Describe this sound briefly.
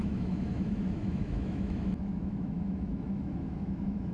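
Steady cabin noise inside a Boeing 737-800 taxiing before takeoff.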